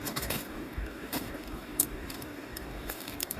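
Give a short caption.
Clinks and knocks of a black metal cooking pot and its lid being picked up, carried and set on a metal grill over a wood fire.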